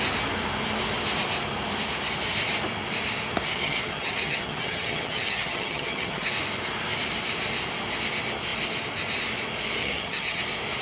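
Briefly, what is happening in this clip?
Steady high hiss.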